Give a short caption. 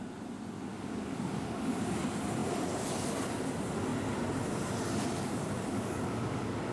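Keihan 3000-series electric train passing through a station at speed without stopping.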